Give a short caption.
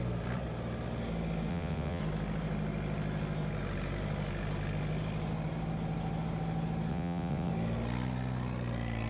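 Fiat 70-66 tractor's diesel engine running steadily under load while mowing.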